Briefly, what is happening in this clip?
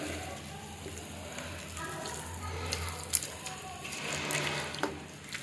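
Chicken drumsticks in thick chili sambal sizzling softly in a frying pan, with a spatula scraping through the paste and knocking against the pan a few times.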